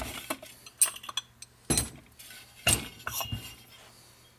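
Secondary clutch parts of a Polaris RZR Turbo clinking and knocking against each other and the workbench as the clutch is taken apart. Several sharp metallic clinks with a short ring; the loudest two come about two and three seconds in.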